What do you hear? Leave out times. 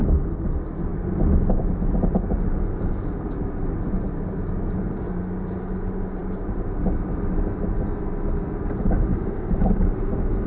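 Land Rover Discovery 4 crawling in low range over a rutted forest track, heard from inside the cabin: a steady engine and drivetrain drone with scattered knocks and clicks.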